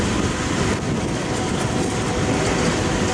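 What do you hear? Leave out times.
Coal train's hopper cars rolling past: a steady, loud rumble of steel wheels on the rails.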